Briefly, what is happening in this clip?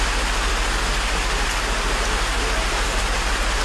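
Steady rushing hiss of large outdoor fountains.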